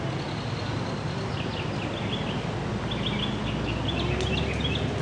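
A train's steady low rumble, with small birds chirping over it from about one and a half to four and a half seconds in.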